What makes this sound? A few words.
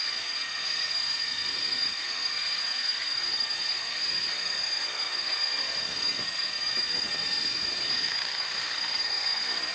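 motor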